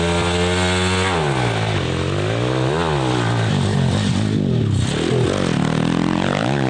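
MRF 140 RC pit bike's small four-stroke single-cylinder engine being ridden hard. It is revved high and held for about a second, then the revs drop and climb again several times as the throttle is rolled off and back on.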